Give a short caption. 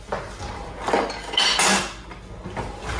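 Metal spoon clinking and scraping against a ceramic plate.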